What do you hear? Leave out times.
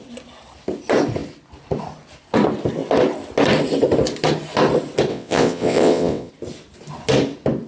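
Hockey pucks being shot with sticks: about ten sharp cracks and thuds spread through, with a short echo after each, from stick blades striking pucks and pucks hitting hard surfaces in a small concrete-walled basement.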